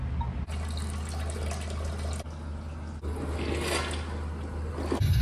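Toilet flushing, water rushing and swirling down the bowl, over a steady low hum.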